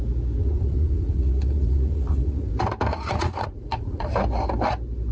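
Hard plastic coin slabs being handled and swapped at a storage box: a quick cluster of sharp clicks and scraping rubs about halfway through, lasting around two seconds.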